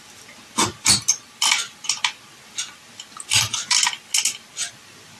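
Light, irregular clicks and taps of a small spanner and nuts on the PCB's mounting bolts as the nuts are snugged down.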